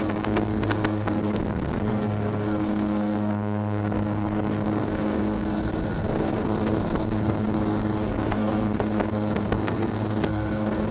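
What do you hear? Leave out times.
Electric motor and propeller of a Durafly Tundra RC plane running at a steady throttle, heard from a camera mounted on the airframe.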